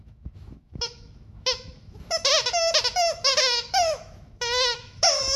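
A dog chewing a plush squeaky toy, setting off a rapid run of about a dozen loud squeaks, several long and wavering in pitch.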